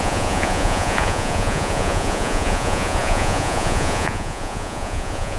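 Steady wind noise on an outdoor camera microphone, a hiss with a low rumble under it; the hiss drops abruptly about four seconds in. A few faint short high ticks sit beneath it.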